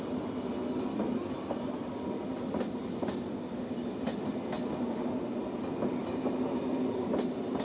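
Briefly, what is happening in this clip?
TER passenger coaches rolling past, wheels clicking over rail joints in an irregular run of clacks.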